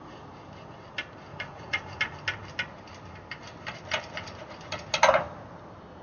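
A dozen or so light clicks and ticks, the loudest near the end, as a hand works the carburetor controls of a stalled Honda GX160 engine; the engine is not running.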